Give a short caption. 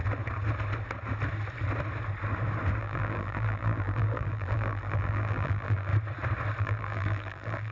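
Sea water rushing and splashing around a board-mounted camera while a rider lies prone on the board in breaking whitewater, under a heavy low rumble of water and wind buffeting the camera.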